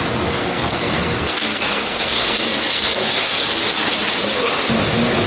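Steel serving tongs clicking twice, sharply, while picking up sugar-coated fried donuts, over a steady hiss.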